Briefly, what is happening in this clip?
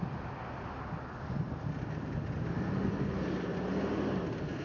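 Wind buffeting the microphone: a steady, rough low rumble.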